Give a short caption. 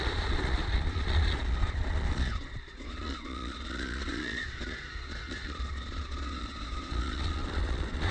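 Kawasaki KX250 two-stroke dirt bike engine revving up and down while being ridden, over a heavy rumble of wind on the microphone.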